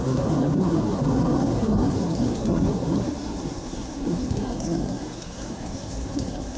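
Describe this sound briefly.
Thunderstorm: steady rain hissing.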